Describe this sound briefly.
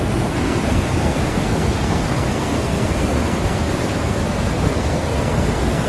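Låtefossen waterfall and its river rushing over boulders, a steady, even rush of water.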